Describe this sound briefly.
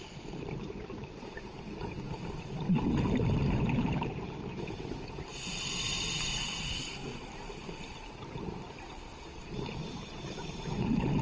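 Scuba diver breathing through a regulator underwater.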